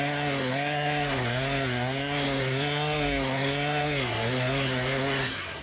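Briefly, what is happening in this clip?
Two-stroke gasoline chainsaw cutting through a fallen spruce log at high revs, its pitch dipping and wavering under load.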